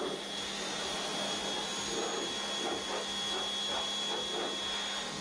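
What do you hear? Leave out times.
Low-pressure power washer running steadily with a constant motor hum, its water jet hissing against the underside of a car's hood.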